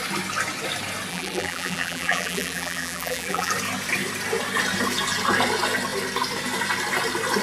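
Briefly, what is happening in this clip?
Pond water churning and bubbling around an underwater camera as a dense crowd of koi jostles at the surface, with scattered small clicks and splashes.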